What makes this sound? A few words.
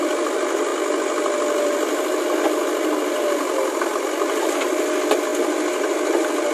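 backhoe loader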